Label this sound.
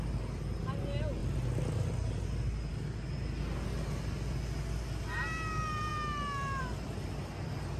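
cat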